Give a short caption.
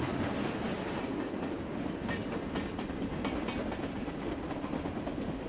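A long train of freight cars rolling past at close range: a steady, loud rumble and clatter of steel wheels on the rails.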